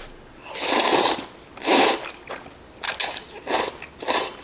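A person slurping hot udon noodles from a bowl: about five noisy slurps in quick succession, the first the longest, after a soft knock near the start.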